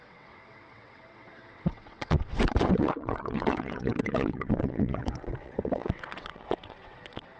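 Swimming-pool water splashing and churning around a camera plunged underwater, starting suddenly about one and a half seconds in and dying away over the following five seconds.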